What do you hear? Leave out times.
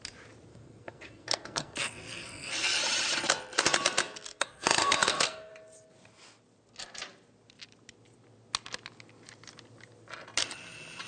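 Cordless brushless impact wrench spinning lug bolts into a car's wheel hub, with a high motor whine.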